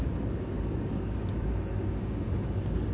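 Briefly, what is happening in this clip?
Road and engine noise heard inside a moving car.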